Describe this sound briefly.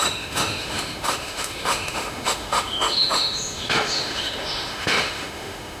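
Steel cups and fittings of a bushing press tool clinking and tapping as they are fitted around the lower engine mount.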